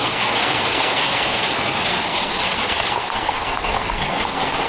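Rain falling steadily, with many small drops ticking on nearby surfaces.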